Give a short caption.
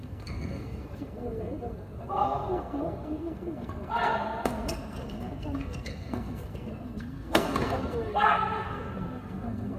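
Badminton rackets striking a shuttlecock during a doubles rally: about six sharp cracks at irregular intervals, echoing in a large sports hall, with voices between them.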